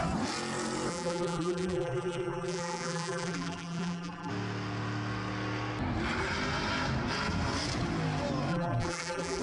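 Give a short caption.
Race trucks' V8 engines running around the circuit, rising and falling in pitch as they pass.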